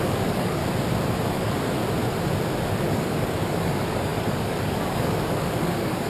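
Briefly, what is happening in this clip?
Steady rushing noise of ocean surf breaking on a beach, mixed with wind, with no single wave standing out.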